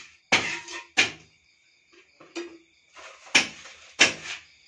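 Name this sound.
trowel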